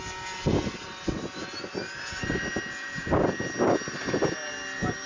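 Radio-controlled model aeroplane's motor running at a steady pitch. Gusts of wind buffet the microphone with irregular low rumbles throughout.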